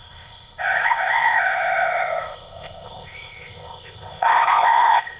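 Gamecock crowing: one long crow that bends down in pitch at its end, then about four and a half seconds in a louder, harsher call, and a short call just before the end.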